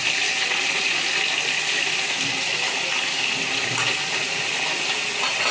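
Chicken pieces sizzling steadily in hot oil and ghee in an aluminium pot on low heat, with a few faint clicks as yogurt is spooned on.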